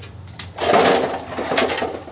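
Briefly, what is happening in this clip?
Tin snips cutting used corrugated zinc roofing sheet: a run of short metal snips, broken by several louder rattles of the thin sheet as it is shifted and bent.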